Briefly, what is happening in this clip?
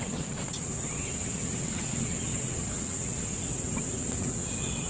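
Steady, high-pitched drone of a chorus of insects in the woods, unbroken throughout.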